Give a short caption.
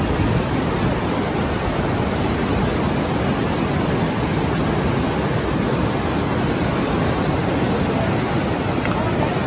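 Steady rush of the Niagara River's Whirlpool Rapids, white water tumbling over rocks in the gorge, with a brief dropout late on.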